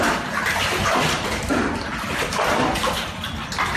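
Floodwater being scooped off a concrete floor with a metal bowl and poured into a plastic bucket: several splashing pours, each starting suddenly, about a second apart.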